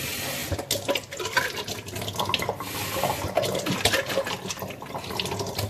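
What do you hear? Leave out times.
Kitchen tap running while a plastic Rhino Horn neti pot is rinsed under it: water splashing, with the clicks and knocks of the pot being handled at the sink.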